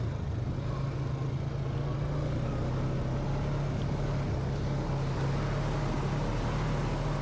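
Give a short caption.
ATV engine running steadily while riding, with wind noise and the splash and hiss of tyres through water and mud on a wet dirt track.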